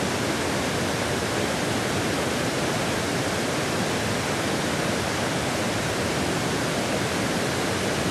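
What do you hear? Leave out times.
Fukiware Falls on the Katashina River: a steady, unbroken rush of water pouring over a wide rock ledge, running at fairly low flow.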